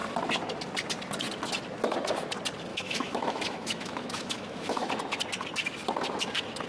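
A tennis rally on a hard court: sharp racket strikes on the ball about every second to second and a half, with ball bounces between, over low steady crowd noise.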